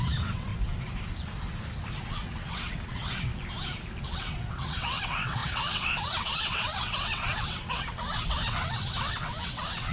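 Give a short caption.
Bush quail calling: fast runs of short, high chirps in bursts.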